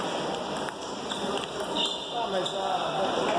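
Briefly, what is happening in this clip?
Indistinct voices and chatter echoing in a large sports hall, with a few sharp knocks.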